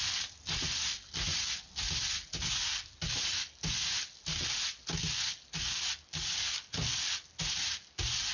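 Hands rubbing back and forth over bubble wrap laid on wet, soapy wool, a rhythmic rustling swish about twice a second. This is the rubbing stage of wet felting, working the merino and silk fibres so they start to knit together.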